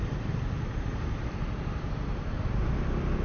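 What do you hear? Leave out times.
Steady road and wind noise while riding through city traffic: a continuous low rumble of engine, tyres and wind.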